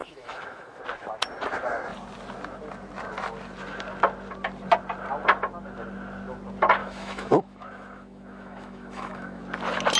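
Metal clicks and clinks of a torque wrench, extension and socket being handled and fitted onto a rear shock bolt in the wheel well, with footsteps at first. A steady low hum begins about two seconds in, and one louder knock comes about seven seconds in.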